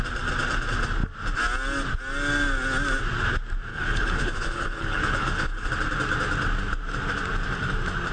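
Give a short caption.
Yamaha Banshee ATV's 350cc twin-cylinder two-stroke engine with Toomey T5 pipes, under way on a dirt road.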